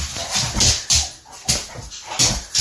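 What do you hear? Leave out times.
Pit bull whining and making play noises while play-fighting with a cat, among many sharp clicks and thumps from the scuffle.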